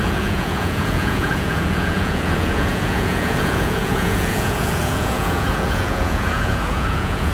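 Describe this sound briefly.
Busy city-street traffic with a steady rumble of engines and tyres.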